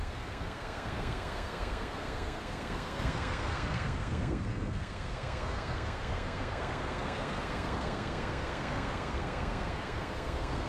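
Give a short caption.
Water pouring over a concrete spillway weir and churning below it, a steady loud rushing.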